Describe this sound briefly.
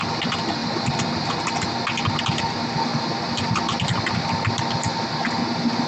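Typing on a computer keyboard: faint, irregular key clicks in short runs.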